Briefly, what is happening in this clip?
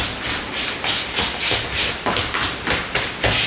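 Hands rubbing and smoothing black fondant over a polystyrene foam ball, a soft rubbing in quick, irregular strokes as the pleats are worked out and the fondant is pressed down.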